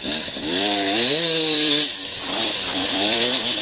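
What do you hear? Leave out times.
Motorcycle engine revving up and falling back again and again, its pitch wavering quickly as it runs, over a steady hiss.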